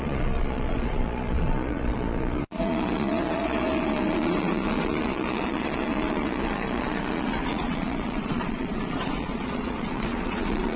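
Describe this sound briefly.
JCB backhoe loader's diesel engine running steadily while the front loader bucket works a load of scrap steel wire.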